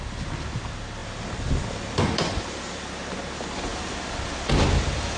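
A car door of a 2008 Chevrolet Malibu being worked: a few sharp latch clicks about two seconds in, then the door shutting with a loud slam about four and a half seconds in, over a steady low hum.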